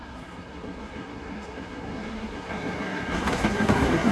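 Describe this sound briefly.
An R160 subway train pulling into a station: a rumble and clatter that builds as it passes close by.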